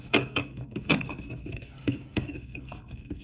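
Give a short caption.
Small 2.5 mm hex screwdriver turning screws into a 3D-printed plastic fan mount: a run of irregular small clicks and scrapes of metal on screw and plastic.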